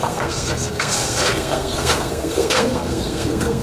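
Chalk tapping and scraping on a blackboard in a few short strokes as a letter is written.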